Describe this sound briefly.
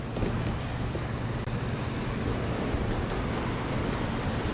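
Surf washing onto a sandy beach, with wind buffeting the microphone.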